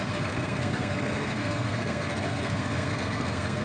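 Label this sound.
motorcycle engine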